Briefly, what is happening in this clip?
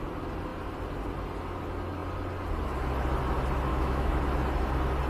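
Car engine idling, heard from inside the cabin.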